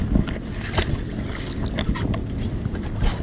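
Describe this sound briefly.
Wind buffeting the microphone in uneven gusts.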